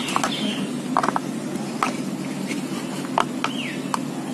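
Clear plastic housing of a homemade chaff cutter being handled and fitted over the blade: scattered plastic clicks and knocks, the loudest about two seconds in, over a steady low hum.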